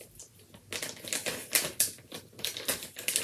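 Thin plastic travel bag crinkling and crackling as it is handled and items are pushed into it, in quick irregular bursts of small clicks.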